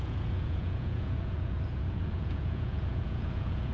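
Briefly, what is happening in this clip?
ATV engine running steadily under way, a constant low rumble with no speech over it.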